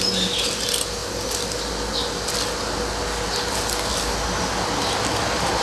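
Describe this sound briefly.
Gas stove burner hissing steadily under a wok of water that is heating for blanching vegetables, with a faint steady hum and a few light ticks.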